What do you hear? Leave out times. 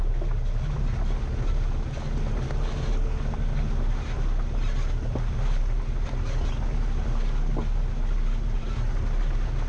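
Heavy wind buffeting and a low rumble from a camera mounted on the outside of a 4x4 driving along a muddy lane, with scattered small knocks throughout.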